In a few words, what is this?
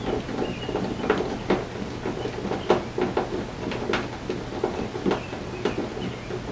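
hand handling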